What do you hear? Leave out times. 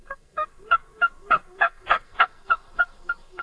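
Turkey calling.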